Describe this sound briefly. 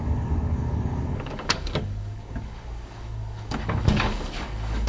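Low steady room hum.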